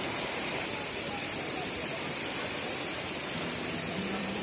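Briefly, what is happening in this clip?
Rushing white water of a rocky river, a steady even hiss of falling and tumbling water.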